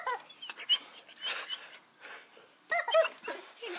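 A rubber squeaky chicken toy squeaking as it is pressed underfoot, twice, about three seconds apart. A dog makes angry noises at the toy being squeezed.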